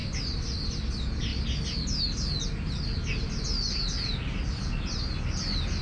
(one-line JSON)
{"title": "宜蘭運動公園, Yilan City - in the Park", "date": "2014-07-26 10:30:00", "description": "in the Park, Traffic Sound, Birds", "latitude": "24.74", "longitude": "121.75", "altitude": "8", "timezone": "Asia/Taipei"}